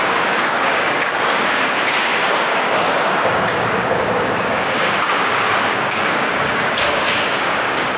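Ice hockey rink during play: a steady wash of skates on ice and arena noise. A sharp clack of stick on puck comes about three and a half seconds in, with lighter clacks near the end.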